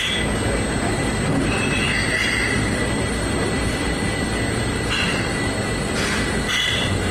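Rotary bottle filling and capping machine on a bourbon bottling line running: a steady machine din broken by about five short, sharp high-pitched bursts, the loudest at the very start and near the end.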